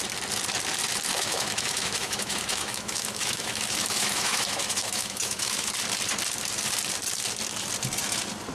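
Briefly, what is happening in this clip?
Baby carrots shaken from a plastic bag into a pot of simmering broth: a dense patter of small splashes and plops, mixed with the bag crinkling, for most of the time.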